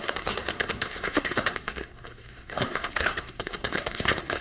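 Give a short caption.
A deck of tarot cards being shuffled and handled by hand: dense, irregular flicking and rustling of card stock.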